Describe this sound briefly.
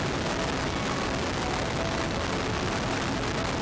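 Bantam ultralight aircraft's engine running steadily in level flight, heard from the open cockpit together with loud wind rush on the microphone.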